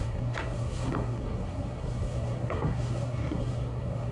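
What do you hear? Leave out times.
Irregular sharp knocks and clacks of bread-making tools and utensils at a balloon bread stall, about a dozen spread out.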